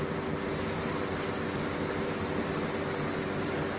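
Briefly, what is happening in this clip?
Steady, loud industrial din of steel-plant machinery at a slag skimmer working a hot metal ladle, with a constant hum underneath.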